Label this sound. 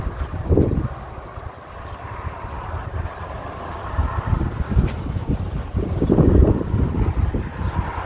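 wind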